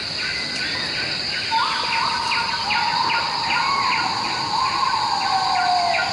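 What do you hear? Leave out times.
Forest insect chorus.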